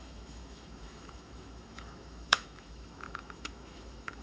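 Hard plastic clicks and taps from a Spigen Tough Armor phone case being handled: one sharp click about two and a half seconds in, a quick run of fainter clicks about a second later, and single ticks before and after.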